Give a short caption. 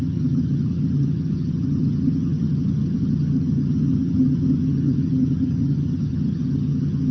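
Steady low electrical hum with hiss underneath, the background noise of an old film's soundtrack.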